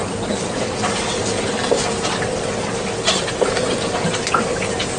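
Scattered light clicks and scrapes of a tap-wrench handle turning a screw extractor anti-clockwise, unscrewing a snapped cylinder-head bolt from a diesel engine block; the bolt turns out easily. A faint steady hum runs underneath.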